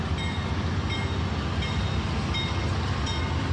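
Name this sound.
train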